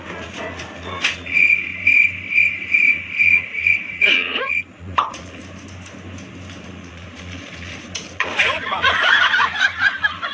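Cricket chirping: a high, evenly pulsing chirp at one steady pitch that lasts about three seconds, then ends in a quick falling glide. About eight and a half seconds in comes a jumbled two-second burst of higher sound.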